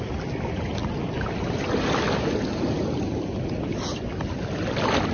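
River current flowing steadily, with wind on the microphone.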